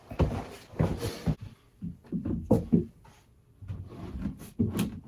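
PVC pipe and fittings being handled and fitted: a run of irregular knocks and clicks with rubbing between them.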